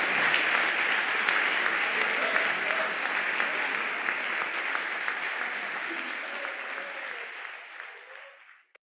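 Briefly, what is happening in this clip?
Concert audience applauding loudly right after the final chord.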